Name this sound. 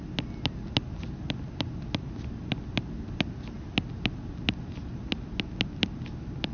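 stylus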